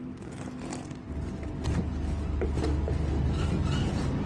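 Wooden spatula stirring rice flour and hot water into dough in a stainless steel bowl, with a few light knocks of the spatula against the bowl between about two and four seconds in.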